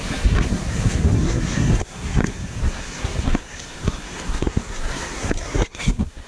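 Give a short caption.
Wind buffeting a GoPro's microphone: a loud, uneven, gusting rumble with a hiss above it, and a few scattered sharp clicks.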